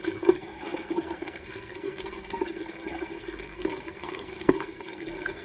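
Tap water running steadily into a bathroom sink, with one sharp knock near the end.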